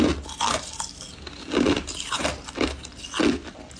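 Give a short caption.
Hard ice being bitten and chewed: an irregular run of sharp, crisp cracks and crunches as chunks are broken and crushed between the teeth.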